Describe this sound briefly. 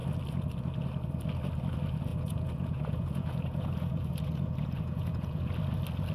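Motorboat engine running steadily at low speed, a continuous low drone.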